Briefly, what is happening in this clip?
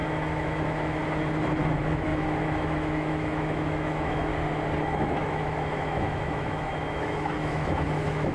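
Running sound heard from inside a Seibu New 2000 series electric train with field-chopper control. The traction motor and gear hum falls slowly in pitch as the train eases its speed. Steady wheel-and-rail rumble and a constant high whine sit underneath.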